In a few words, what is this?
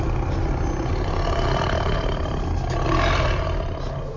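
lion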